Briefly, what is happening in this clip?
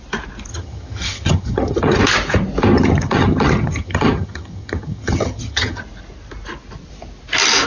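Irregular clicks, taps and rustling of a battery pack and its plastic wire connector being handled and fitted into the battery compartment of a TDK A73 boombox.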